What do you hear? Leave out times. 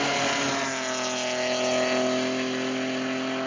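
Alfa Romeo 156 V6 race car engine running hard under acceleration, its pitch rising steadily through each gear. Cuts between several passes, with quieter, more distant stretches in between.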